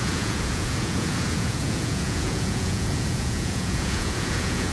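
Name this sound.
storm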